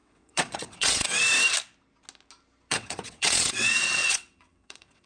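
Cordless impact wrench spinning lug nuts off a car wheel: three short bursts of hammering with a motor whine that bends in pitch. The first burst ends just as it begins, the others come about one and three and a half seconds in, with a few small clicks between.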